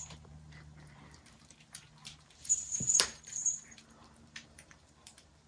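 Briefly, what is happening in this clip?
Kittens crunching dry kibble from a shared plate: many small, crisp crunches and clicks.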